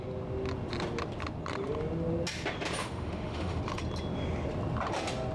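Plastic tube being twisted and pushed down over the internal circuit board of a cone penetrometer: scraping and small clicks of plastic rubbing against metal, with a few short squeaks and one longer scrape about halfway through.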